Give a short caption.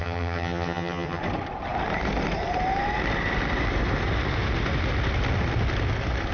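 Onboard sound of a battery-electric brushless RC car driving on asphalt: the motor's whine rises in pitch several times as it accelerates, over a steady rumble of tyres and wind.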